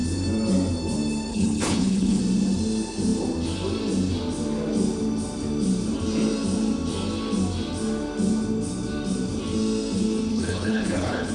Wuppertal-Elberfeld, Deutschland - Kaiserwagen
Gaststätte Kaiserwagen, Alte Freiheit 24a, 42103 Wuppertal
Wuppertal, Germany